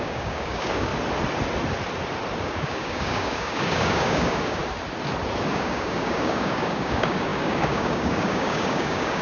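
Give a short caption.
Small ocean waves breaking and washing up a sandy beach.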